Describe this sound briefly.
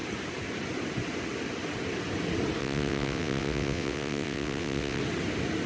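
Low surf breaking and washing up a sandy beach, a steady low rushing noise.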